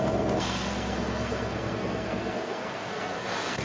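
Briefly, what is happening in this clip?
Mazak HCN-4000 horizontal machining center at work.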